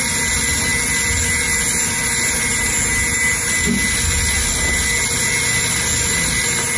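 Steady hum and whine of an IBM PC Server 315 running as it boots, its cooling fans and hard drive spinning, with a brief low blip about halfway through.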